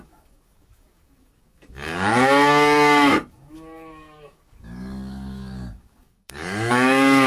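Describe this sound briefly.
A cow mooing over and over.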